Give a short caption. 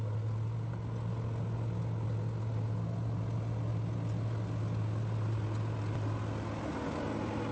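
New Holland combine harvester's diesel engine running steadily under load while it harvests rice, a continuous low drone with the clatter of the threshing machinery over it.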